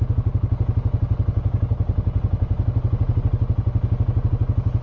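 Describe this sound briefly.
Honda FourTrax Foreman ATV's single-cylinder engine idling steadily, with an even low pulsing.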